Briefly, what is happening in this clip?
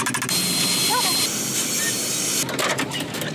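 A hammer tapping rapidly on a steel frame section.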